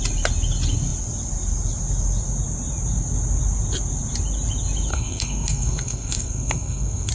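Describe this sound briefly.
Sharp metallic clicks of a knife tip working under a can's lid to pry it open: scattered single clicks.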